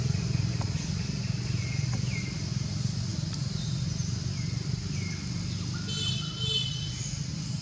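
Steady low rumble of motor traffic, with short high chirps coming every second or so and a steady high-pitched hiss like insects. A brief whistling call with several tones sounds about six seconds in.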